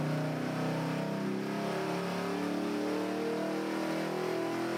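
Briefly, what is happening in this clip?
Ford 408 cubic-inch Windsor stroker V8 (351W-based, FiTech fuel injection) on an engine dyno.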